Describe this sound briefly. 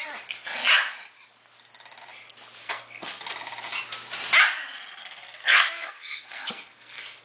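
Small dog barking playfully at a person's hand in short, sharp barks.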